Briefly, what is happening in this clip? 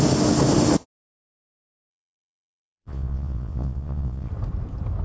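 A motorboat's engine running steadily, with wind buffeting the microphone and water rushing past.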